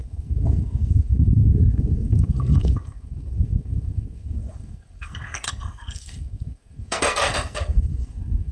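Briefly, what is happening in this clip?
Small glass tea glasses and a metal tray clinking and knocking now and then as they are handled, under a low, uneven rumble.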